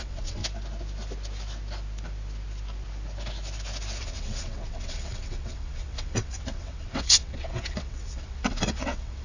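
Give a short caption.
Hands rubbing, smoothing and pressing glued paper and bookcloth onto cardboard book covers on a cutting mat: faint, scattered scratching and brushing sounds.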